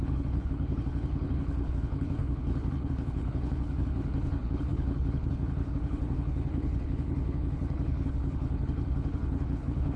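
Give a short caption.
Ducati Monster 1100 EVO's air-cooled L-twin running through a Termignoni exhaust, ridden at a steady pace.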